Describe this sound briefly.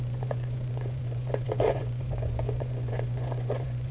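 Trading-card booster pack being opened and handled by hand: the wrapper crinkles and the cards slide in short, scattered rustles.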